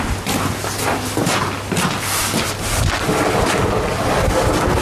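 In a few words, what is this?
footsteps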